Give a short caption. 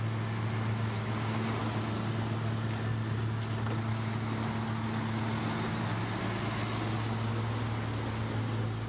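Diesel engines of a paver and a tipping dump truck running steadily, a constant low hum, with a few sharp clicks.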